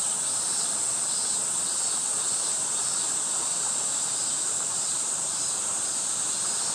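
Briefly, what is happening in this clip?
A steady chorus of summer insects: a constant high, hiss-like drone, with a fainter pulsing chirp repeating underneath.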